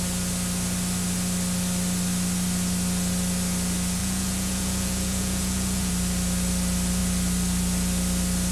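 Steady hiss with a low electrical hum and nothing else: the empty soundtrack of an old home-movie transfer.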